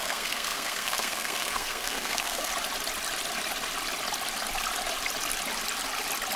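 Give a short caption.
Water trickling steadily down the ribbed face of a homemade tabletop fountain into its pebble-filled basin.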